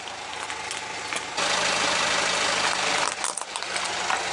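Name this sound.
car crushing toys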